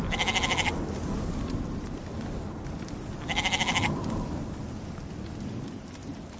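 Two short bleats, about three seconds apart, over a steady rain-and-storm sound bed, with a thunder rumble dying away at the start.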